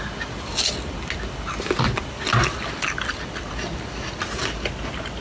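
A person biting into and chewing a piece of fruit, with a few short crunches in the first three seconds, then quieter chewing.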